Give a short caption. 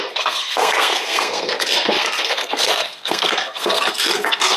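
Cardboard box and packaging being opened and handled.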